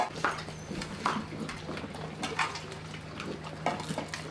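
Several puppies eating wet food from a shallow metal pan: lapping and chewing, with irregular small clicks and scrapes against the pan.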